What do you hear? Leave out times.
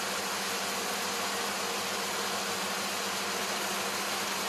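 Combine harvester running steadily in the grain: a constant engine and machinery drone with a steady hum, unchanging throughout.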